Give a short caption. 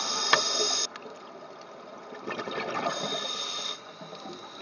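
Scuba diver breathing through a regulator underwater: repeated breaths, each a rush of hiss and bubbling exhaust, with quieter gaps between.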